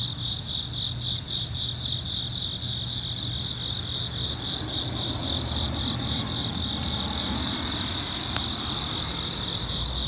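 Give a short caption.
Steady chorus of crickets, a fast pulsing high chirr.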